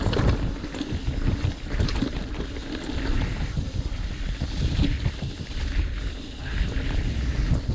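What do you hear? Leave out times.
Mountain bike ridden fast down a rough dirt trail, heard from a camera on the rider: wind buffeting the microphone, tyres rolling over the ground, and frequent knocks and rattles of the bike over bumps.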